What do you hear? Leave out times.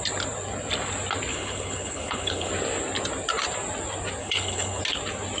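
Scattered small clicks and taps of balut (boiled duck egg) shells being cracked and picked off by hand, with a spoon knocking against a bowl, about seven sharp clicks at irregular intervals.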